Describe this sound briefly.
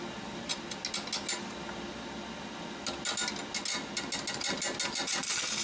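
Arc welder crackling as the arc is struck in a run of short, stop-start bursts.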